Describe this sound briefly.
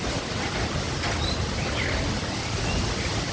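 Strong wind gusting through trees with rain falling: a steady rushing noise with a low rumble of wind on the microphone.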